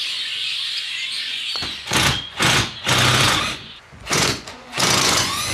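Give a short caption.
A power tool run in five short bursts on the Land Rover Series 1 differential housing, each starting and stopping abruptly. Before the bursts, birds twitter steadily in the background.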